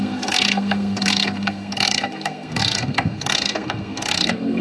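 Kickstarter lever of a Yamaha LC135 moved back and forth by hand, its kick shaft gear and ratchet rasping in repeated short strokes about twice a second. The lever is loose, the fault being shown.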